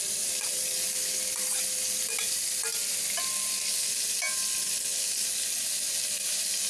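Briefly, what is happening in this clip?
Cubed sirloin sizzling in hot canola oil in a cast iron Dutch oven, a steady hiss.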